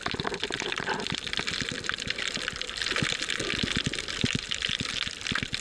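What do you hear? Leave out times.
Underwater sound picked up by a snorkeler's camera: a steady rush of water thick with small crackling clicks.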